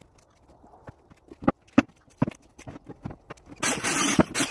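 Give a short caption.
Boards and plywood being knocked into place and fastened with a cordless drill: a string of sharp knocks and clicks.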